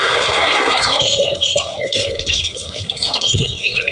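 Birds chirping faintly in short scattered calls, with a brief hissing rush of noise in the first second.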